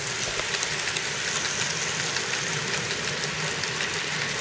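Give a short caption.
HO scale model freight train rolling past close by: a steady rolling whir of wagon wheels on the track with scattered clicks, growing louder as the wagons come nearer.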